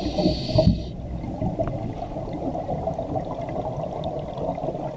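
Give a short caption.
Scuba regulator breathing underwater.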